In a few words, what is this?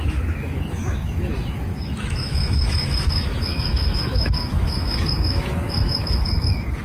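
cricket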